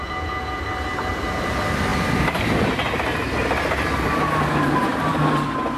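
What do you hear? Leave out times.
An NS intercity electric train passes through a level crossing at speed.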